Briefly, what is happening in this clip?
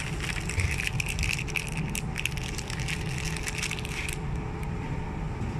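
Plastic and cellophane snack wrappers crinkling as they are handled.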